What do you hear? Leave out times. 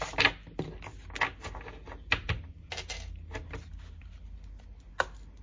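Oracle cards being shuffled and handled over a wooden table: brief rustling of the cards.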